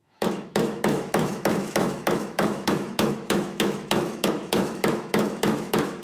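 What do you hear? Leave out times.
Door skinning hammer striking the flange of a new steel door skin against a hand-held dolly, hemming the skin's edge over the door frame.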